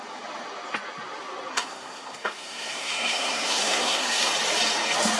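Sandpaper pressed against a wooden knife handle spinning on a lathe, making a steady hiss that starts about halfway through. Before that it is quieter, with a few light knocks.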